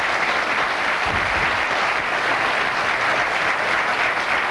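Studio audience applauding steadily, many hands clapping at once.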